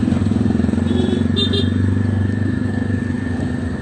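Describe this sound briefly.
A vehicle engine running steadily.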